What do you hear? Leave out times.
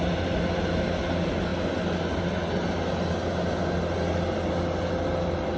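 Kubota DC-105X combine harvester running under load while cutting rice.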